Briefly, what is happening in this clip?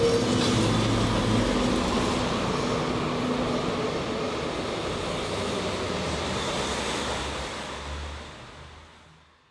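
Hannover Stadtbahn TW 6000 light-rail cars running on the tracks.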